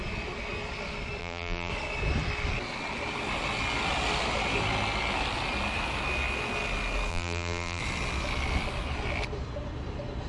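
Electric pressure washer running with a steady high whine and spray hiss, cutting off suddenly near the end.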